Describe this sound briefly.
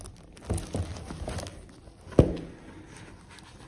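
Handling noise from a plastic Blu-ray case and cardboard slipcase being picked up, turned over and moved about, with crinkling and rustling and a few sharp knocks.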